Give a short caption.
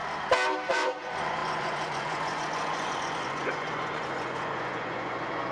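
Heavy diesel trucks driving slowly past, engines running.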